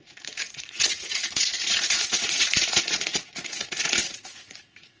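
Shiny foil wrapper of a trading-card pack being opened and crinkled by hand: a dense crackling rustle that fades away near the end.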